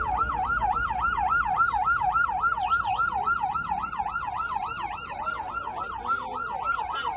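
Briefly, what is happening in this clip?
Emergency vehicle siren sounding in a fast yelp.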